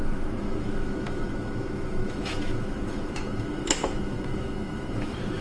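Steady mechanical hum in a garage workshop, with a few sharp metallic clicks and knocks from parts being handled on a stripped-down engine block; the clearest click comes about three and a half seconds in.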